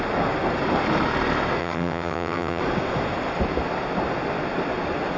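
Steady wind rush buffeting a helmet-mounted camera's microphone while riding along a road.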